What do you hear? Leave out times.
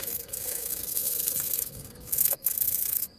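Sandpaper rubbed by hand over the bare cast-aluminium CVT cover of a Yamaha Mio Sporty scooter to polish it: a scratchy rubbing in uneven back-and-forth strokes, with a few sharp clicks.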